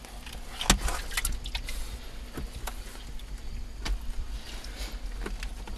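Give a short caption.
Gloved hands digging by hand through wet mud and standing water at the bottom of an old privy pit, with scattered scrapes and knocks.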